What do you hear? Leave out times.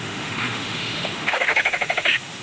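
Vultures and marabou storks squabbling over a carcass. Harsh, chattering calls.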